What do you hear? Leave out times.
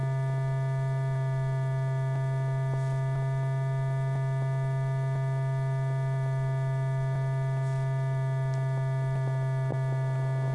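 Steady electrical hum on a silent stretch of an old film soundtrack.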